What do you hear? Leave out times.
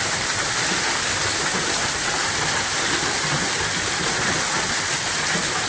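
Heavy hail pelting down, a loud, steady, unbroken hiss of countless small impacts.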